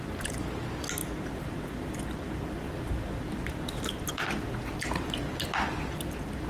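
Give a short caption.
A person eating: chewing.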